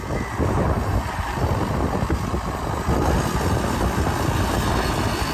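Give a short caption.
Diesel engine of a backhoe loader running steadily while it works a mound of soil.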